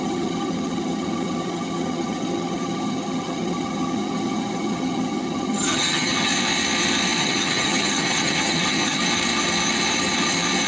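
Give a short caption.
Bench grinder running steadily while a steel blade for a woodturning tool is held against its white grinding wheel, giving a high grinding noise over the motor's hum.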